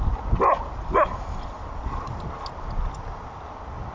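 A husky giving two short barks about half a second apart, about a second in, while playing with another husky.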